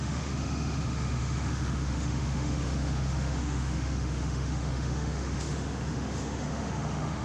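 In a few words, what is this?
background noise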